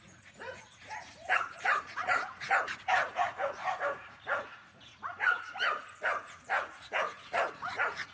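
A dog barking repeatedly in short, sharp barks, about two a second, starting a second or two in and keeping up a steady rhythm.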